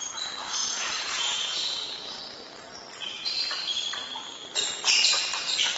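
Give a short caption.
Table tennis rally.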